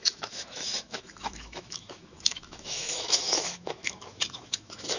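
Close-miked eating sounds of a person biting and chewing food: wet mouth clicks and smacks, with a longer noisy stretch about three seconds in.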